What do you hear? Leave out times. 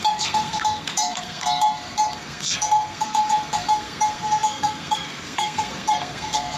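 Bells on livestock clinking in a quick, steady run of short ringing tones.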